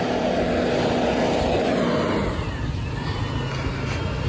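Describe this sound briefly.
Front-loader garbage truck's diesel engine running at a distance.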